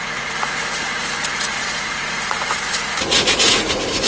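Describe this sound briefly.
Small clicks and taps of a circuit board and tools being handled on a rubber workbench mat.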